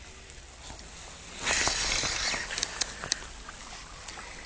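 Hooked jack pike splashing at the surface while it is played in, with the loudest splashing about one and a half seconds in, then lighter splashes and clicks.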